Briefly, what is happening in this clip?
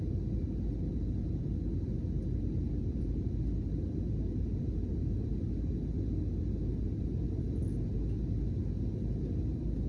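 Steady low rumble of a jet airliner's engines and rushing air, heard from inside the passenger cabin during the climb after takeoff.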